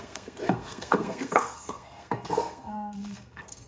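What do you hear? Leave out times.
Clinks and knocks of a stainless steel KitchenAid pasta cutter attachment being handled and set on a granite countertop.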